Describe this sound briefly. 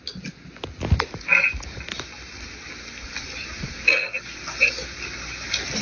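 Hissy room noise from a meeting-hall recording: a steady hiss with scattered clicks, knocks and rustles and faint murmuring.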